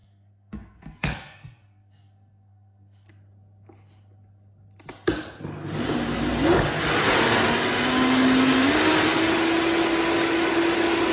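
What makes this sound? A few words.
blender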